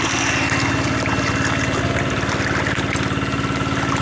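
Steady buzzing hum of a backpack electrofishing unit, with light water splashing from wading in a shallow creek and one sharp click about three seconds in.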